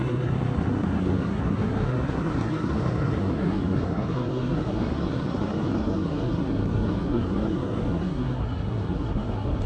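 Motor scooter's engine and road noise heard from the rider's seat: a steady low hum at speed that eases off near the end as the scooter slows.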